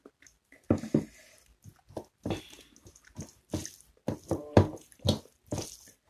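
Close-miked eating sounds: chewing and wet mouth smacks as a mouthful of rice and chicken curry is eaten, with squishing as fingers mix rice on a metal plate. The sounds come as an irregular run of short clicks and smacks.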